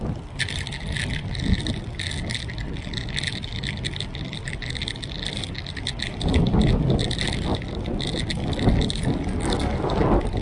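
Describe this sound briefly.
Riding a bicycle through city traffic, heard from a camera on a moving bike: a steady low rush of wind and road noise.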